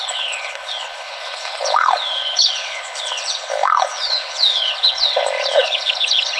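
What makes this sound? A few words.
dove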